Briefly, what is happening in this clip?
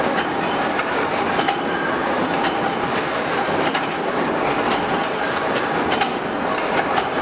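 Induction forging line with an automatic bar feeder running: a continuous metallic clatter and rattle under a steady tone.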